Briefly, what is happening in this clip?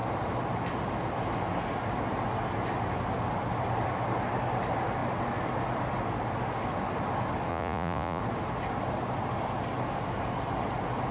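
Crickets trilling in one continuous, slightly pulsing high-pitched trill, over a steady low hum and background hiss.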